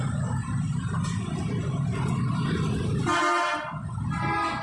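Busy street traffic with a steady low engine rumble, then a vehicle horn honking twice near the end: one short blast, and a second that is still sounding as the clip ends.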